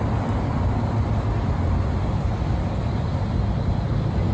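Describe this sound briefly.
Steady low rumble of vehicle noise, with no distinct events.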